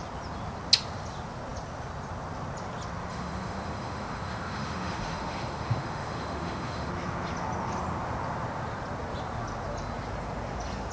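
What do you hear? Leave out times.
Many faint, short, high bird chirps scattered over a steady low background rumble.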